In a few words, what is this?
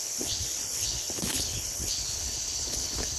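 insects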